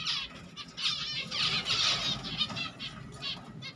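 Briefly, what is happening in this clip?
Finches chirping in quick, repeated high trills.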